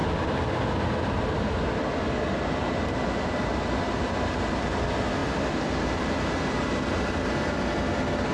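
Steady fan whir from a running electric space heater and the portable power station feeding it, with a faint high whine held throughout.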